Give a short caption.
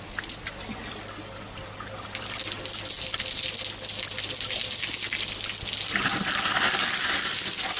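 An African elephant drinking from a swimming pool: water trickling and gushing as its trunk draws it up and empties it into its mouth.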